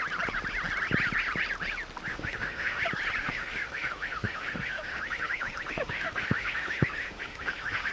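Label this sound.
birds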